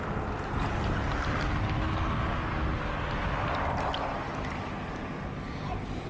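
A motorboat's engine running with a low rumble, louder for a couple of seconds near the start and then easing off, with wind on the microphone.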